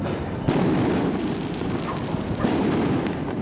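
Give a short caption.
Many fireworks going off at once: a steady din of overlapping bangs and crackles from aerial rockets bursting overhead.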